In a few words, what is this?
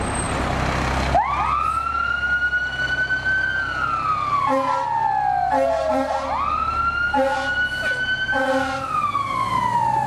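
fire engine siren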